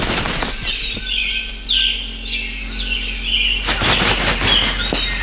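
Tropical rainforest ambience: a steady high-pitched insect drone, with a run of short bird chirps from about a half to three and a half seconds in and a few more soon after.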